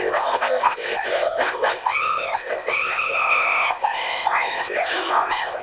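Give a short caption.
A person screaming in panic.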